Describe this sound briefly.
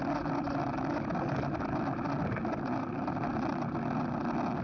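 Mountain bike riding on a dirt trail, heard from a camera on the moving bike: a steady rush of tyre rolling noise and wind on the microphone.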